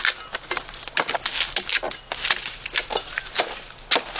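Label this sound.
chopping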